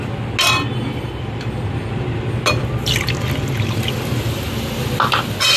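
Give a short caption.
Milk being poured from a bowl into a hot steel pan of roasted semolina and coconut.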